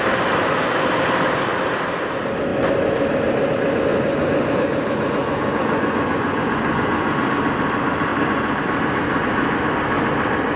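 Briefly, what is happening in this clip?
Semi-truck diesel engine idling close by.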